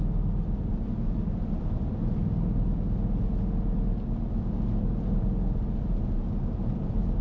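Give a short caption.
Cabin sound of a 2023 Dodge Durango R/T's 5.7-litre Hemi V8 and its tyres on a wet road at highway speed, a steady low drone as the SUV gently gains speed.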